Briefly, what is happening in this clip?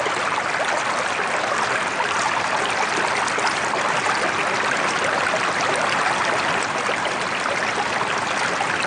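Water pouring steadily from a sheet-waterfall spillway into a koi pond, an even, continuous splashing.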